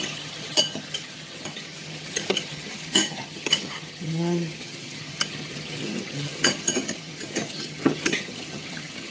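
Meat sizzling on an electric Korean barbecue grill and hot pot, a steady high hiss, with spoons and forks clicking against ceramic bowls. A brief murmur about four seconds in.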